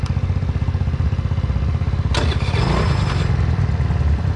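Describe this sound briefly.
Pocket motorcycle running under way, with heavy wind rumble on the microphone.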